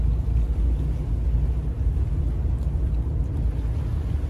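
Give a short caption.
Steady low rumble of wind buffeting the microphone, with waves washing against the shore rocks.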